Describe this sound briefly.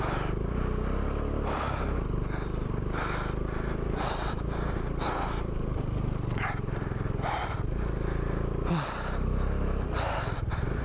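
Motorcycle engine running steadily at low road speed on a rough, stony dirt track.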